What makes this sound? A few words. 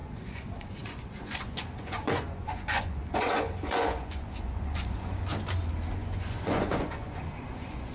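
knocks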